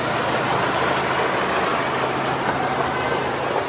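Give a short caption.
Miniature railway diesel locomotive passing close by, its engine running with a steady low drone over the rumble of its wheels on the track.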